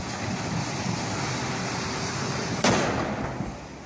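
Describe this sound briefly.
Gas cylinders on a burning truck exploding.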